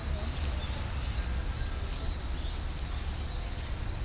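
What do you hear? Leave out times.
Walking ambience: faint bird chirps and scattered light footstep ticks on a dirt path over a steady low rumble.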